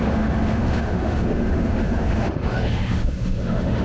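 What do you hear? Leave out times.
Steady running rumble and rattling of a moving Indian passenger train, heard from inside the coach, with passengers' voices mixed in.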